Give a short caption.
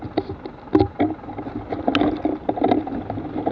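Buggy Rollin wheelsuit setting off slowly on asphalt: its wheels rumble on the road under irregular knocks and clicks from the plastic shell and wheels.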